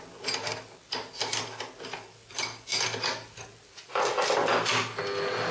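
A few light clicks and knocks of handling at a benchtop metal lathe, then, about four and a half seconds in, the Optimum lathe's motor starts and the chuck spins up to a steady running whir.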